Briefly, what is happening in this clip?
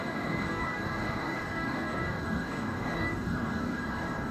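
Bixler foam RC plane's brushless electric motor and pusher propeller running steadily, heard through the onboard camera: a high whine that wavers slightly in pitch over a constant rush of wind.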